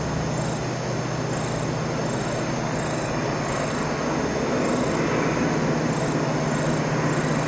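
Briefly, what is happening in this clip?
Diesel locomotive hauling a train of hopper wagons, its engine a steady drone that grows slowly louder as it approaches.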